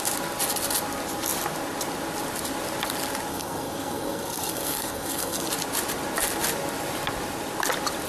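Spoon pouring syrup over a sponge cake in a foil-lined pan: soft scattered clicks and light wet patter, with a few sharper taps near the end.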